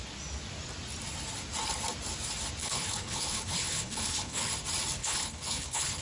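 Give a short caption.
Hand drill.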